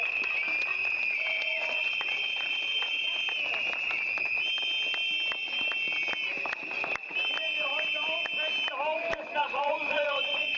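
Several plastic whistles blown steadily by protesters, a shrill piercing tone on slightly different pitches that overlap almost without a break. Hand clapping and shouting voices run underneath, with the shouting stronger in the second half.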